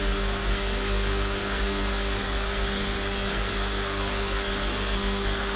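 Steady electrical hum with a faint hiss underneath: the recording's background noise, with nothing else sounding.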